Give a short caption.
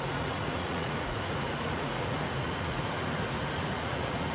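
Steady cockpit noise of an Airbus A320 full flight simulator: an even rushing hiss over a low hum, unchanging throughout.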